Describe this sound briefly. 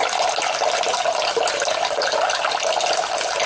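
Bathroom sink tap running steadily into a plugged basin, the stream splashing into the water as the basin fills.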